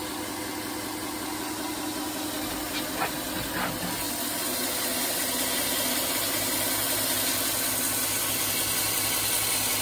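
Bench belt grinder running with a wooden knife-handle scale held against its belt, being sanded down to shape: a steady motor hum under belt hiss that grows brighter about three and a half seconds in and eases off near the end.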